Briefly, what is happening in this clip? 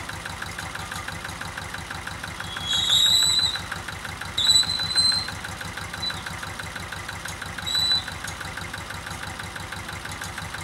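Zetor 25A tractor's two-cylinder diesel engine running steadily while it powers a pole lift. Short high squeaks come and go over it a dozen or so times, and these are the loudest sounds.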